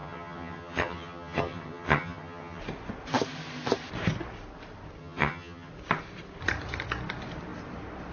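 Kitchen knife slicing an eggplant on a wooden cutting board: a dozen or so sharp, irregularly spaced knocks of the blade on the board, with a short burst of scraping and handling about three seconds in.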